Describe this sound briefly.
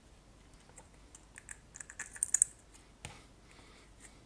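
Small plastic clicks and rattles as a cheap disco light's clear faceted plastic dome and housing are handled during reassembly.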